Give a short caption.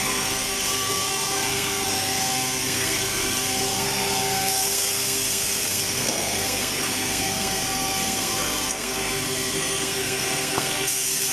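Woodworking production-line machinery running in a factory hall: steady mechanical noise with a constant mid-pitched whine.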